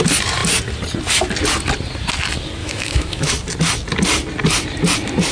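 A hand trigger spray bottle being squeezed over and over, each pull giving a short hissing squirt, about two to three squirts a second.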